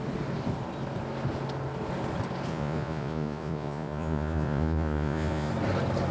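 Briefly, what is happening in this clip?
Fishing boat's engine running steadily with a low hum, with wind noise on the microphone.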